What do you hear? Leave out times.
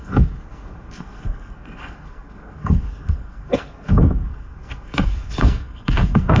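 Wooden boards being laid on a flat shed roof: irregular thunks and knocks as the sheets are set down and shifted into place.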